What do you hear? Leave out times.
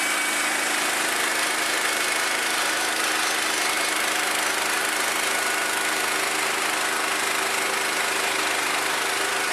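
Woodland Mills portable bandsaw mill's gas engine idling.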